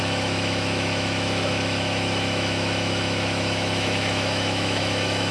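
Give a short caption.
Electric air compressor motor running steadily with a low hum, building tank pressure.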